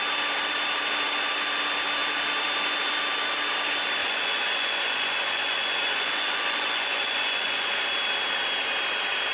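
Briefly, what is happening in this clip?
Makita 9401 belt sander running steadily with a high whine over an even abrasive hiss, a chisel held against its 120-grit silicon carbide belt to grind the bevel.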